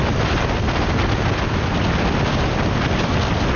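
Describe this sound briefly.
Honda GX390 single-cylinder four-stroke engine of a Sodikart SR4 rental kart running under load on track, heard from onboard as a loud, steady engine noise.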